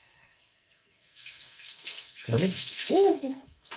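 Water splashing and sloshing from a plastic bag being dipped into a spring pool and poured out. It starts about a second in.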